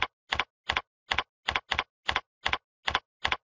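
Computer keyboard keystrokes typing text into a form field: about ten evenly spaced keystrokes, each a quick double click, two to three a second, stopping shortly before the end.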